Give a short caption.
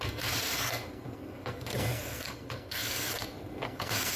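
Cordless impact driver backing out the screws of a Makita HP1640K hammer drill's housing.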